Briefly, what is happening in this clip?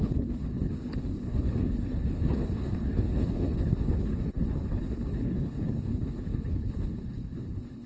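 Riding a loaded touring bicycle along a road: wind rushing over the microphone with tyre noise underneath and a few sharp ticks.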